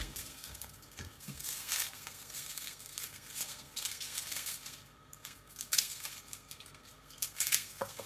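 Dry, papery garlic skins crinkling and crackling as garlic cloves are broken off the bulb and peeled by hand, in a run of small irregular crackles.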